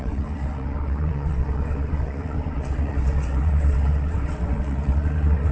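Steady low engine and road rumble heard from inside the cabin of a moving coach bus, growing somewhat louder about halfway through, with a few light rattles.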